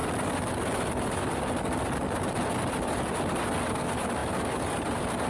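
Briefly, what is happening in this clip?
Can-Am XMR ATV engine running steadily at speed, its note heard from close behind the machine, with wind rushing over the microphone.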